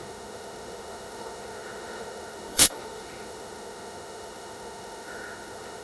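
One sharp, loud click about two and a half seconds in, over a faint, steady background hiss.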